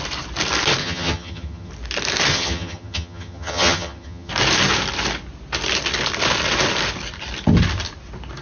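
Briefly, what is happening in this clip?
Clear plastic bag crinkling in repeated bursts as a keyboard is slid out of it.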